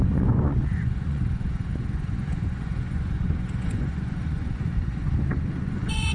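Steady low rumble of a moving vehicle with wind buffeting the microphone while riding along a road, with a brief high-pitched beep about six seconds in.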